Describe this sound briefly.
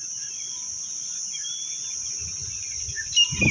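A steady high-pitched insect drone throughout.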